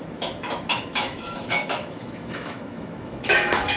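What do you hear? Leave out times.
Irregular metal clinks and knocks of a bumper mounting bolt, washer and lock nut being worked with hand tools as the bolt is threaded home.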